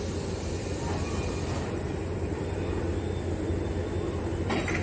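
Steady low rumble, with a short louder rush of noise near the end.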